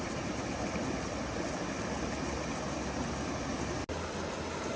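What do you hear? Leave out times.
A river flowing: a steady, even rush of water.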